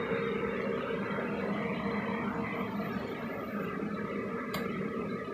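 Acer AT350F2 server's cooling fans running with a steady whir and hum during a reboot. There is a faint click about four and a half seconds in.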